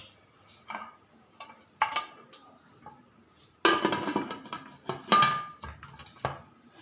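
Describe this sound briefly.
Aluminium pressure cooker being closed: light metal clinks.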